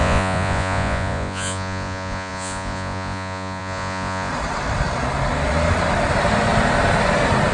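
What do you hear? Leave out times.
Volvo A30E articulated dump truck's six-cylinder diesel engine running hard under throttle as the truck drives.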